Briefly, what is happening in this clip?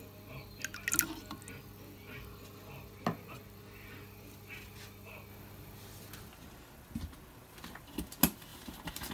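A thin stream of water poured into a resin reptile water bowl, with trickling, splashes and drips, and scattered sharp knocks from handling the bowl and container.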